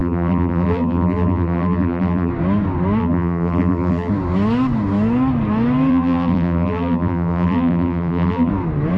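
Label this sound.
snowmobile engine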